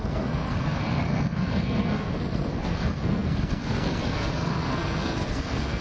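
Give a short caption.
Twin-engine Blue Angels F/A-18 jets running on the ground as they taxi along the runway: a loud, steady jet rumble and hiss.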